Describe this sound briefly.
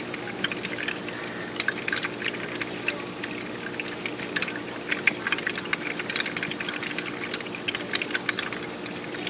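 Drinkwell pet water fountain running: a thin stream trickling and dripping from the spout into the bowl over the steady faint hum of its small pump, with scattered small drips and splashes.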